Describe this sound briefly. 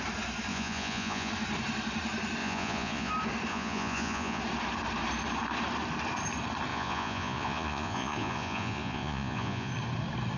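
A heavily loaded truck's diesel engine labours steadily.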